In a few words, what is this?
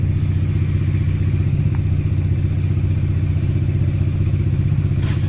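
motorcycle engine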